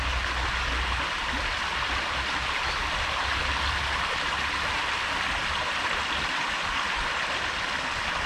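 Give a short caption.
A stream running steadily, its flow an even rushing babble.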